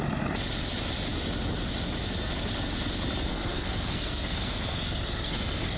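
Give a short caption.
A Boeing CH-47 Chinook tandem-rotor helicopter runs loudly, its rotors beating rapidly over the engine noise.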